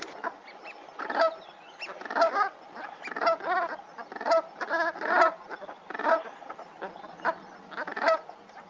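A flock of brent geese calling on the water: a run of short, rolling honks, about one to two a second, bunched and overlapping through the middle.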